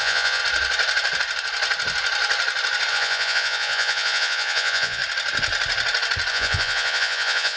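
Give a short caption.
Small engine of a screw-type cone log splitter running steadily at idle with its clutch engaged, driving the splitter shaft that works as a rope winch drum. It keeps one even running sound with a steady high whine above it.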